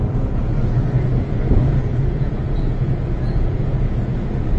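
Interior sound of an MTR M-Train metro carriage: a steady low rumble and hum as the train draws to a stop at a station platform. A single thump comes a little under two seconds in, the loudest moment.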